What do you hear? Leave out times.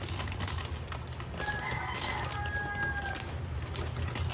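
Paper food wrapper rustling and crinkling as it is handled and set on an upturned stainless steel mesh colander over a pot, over a steady low hum.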